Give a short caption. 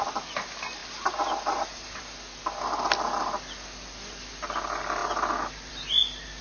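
Chickens.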